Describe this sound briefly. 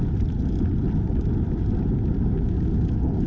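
Heavy wind buffeting on the GoPro Hero 5's built-in microphone during a mountain-bike descent: a loud, steady low rumble, mixed with the bike rolling over the dirt trail. This is the wind noise the Hero 5 picks up when mounted on the Karma Grip gimbal.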